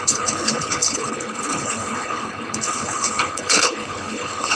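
Steel spatula stirring and scraping dry sugar in a metal kadai, quiet and grainy, with a few light taps and one sharp scrape against the pan a little past halfway. A faint steady hum runs underneath.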